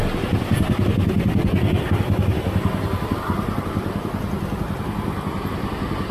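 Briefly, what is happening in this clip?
A motorcycle engine passing close by.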